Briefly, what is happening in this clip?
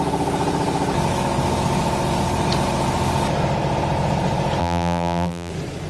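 Vertical clothes baler's hydraulic pump motor running with a steady, even hum-whine.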